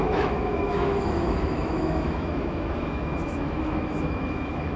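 Prague metro line B train running through the tunnel, heard from inside the car. A dense steady rumble of wheels on rail carries a thin, steady wheel squeal, with a brief higher whine about a second in, and the level eases off slightly.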